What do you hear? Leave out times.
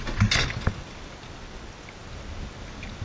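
Scattered knocks and clicks from people moving and handling gear in a small boat.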